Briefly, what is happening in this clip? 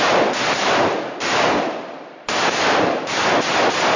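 Rifle fire from several shooters on a firing line: dozens of sharp single shots at an irregular pace, sometimes overlapping, each with a long echoing tail.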